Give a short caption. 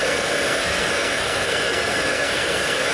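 Handheld hair dryer running steadily close to the microphone: an even rush of blown air with a faint steady whine.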